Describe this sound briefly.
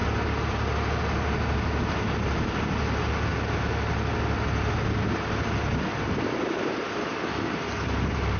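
Dongfeng Hoàng Huy 10-tonne dump truck.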